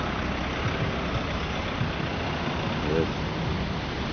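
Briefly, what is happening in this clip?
Busy street traffic, with vans and cars driving past close by, making a steady traffic noise.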